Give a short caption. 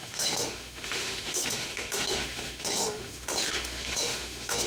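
Dry round red chillies dropping one by one into a steel kadai with a little hot ghee.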